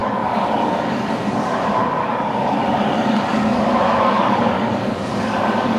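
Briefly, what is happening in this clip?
Highway traffic: cars passing one after another.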